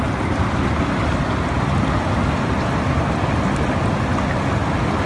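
A creek running over rocks: a steady, even rush of flowing water.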